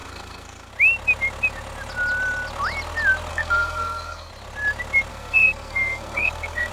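Tractor engine running steadily with a low hum. From about a second in, a series of short, high whistled notes, some rising sharply, sound over it.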